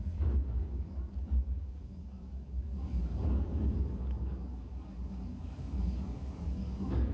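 Busy restaurant ambience: a loud, continuous low rumble under a faint murmur of diners' voices, swelling briefly about three and a half seconds in and again near the end.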